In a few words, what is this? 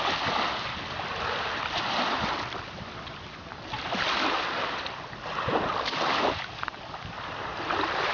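waves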